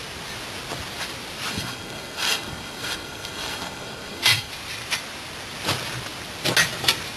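Work noise in a dug-out bed of brick rubble and gravel: a single sharp knock about halfway through, as when a shovel is set down on brick, then a few clicks and a short run of scraping and clattering of gravel and brick pieces near the end as they are handled.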